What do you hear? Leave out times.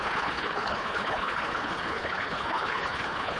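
A small river running past thin shore ice and slush, a steady faint rush of flowing water.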